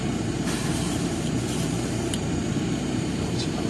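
Steady low running hum of a hobby paint spray booth's exhaust fan, with a brief faint hiss about a second in and a couple of light ticks.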